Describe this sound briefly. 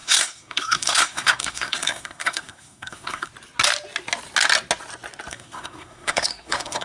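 Plastic clicks and knocks as the housing and handle of a Fire-Lite BG-12SL single-action fire alarm pull station are handled: a run of irregular sharp clicks.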